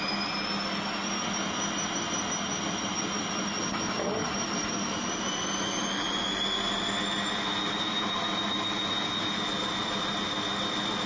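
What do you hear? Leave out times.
Mid-90s Hanseatic front-loading washing machine, fully loaded, speeding up toward its spin.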